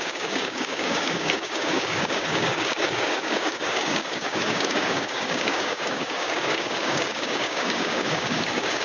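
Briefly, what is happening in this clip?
Heavy tropical downpour: steady, dense rain hissing down evenly.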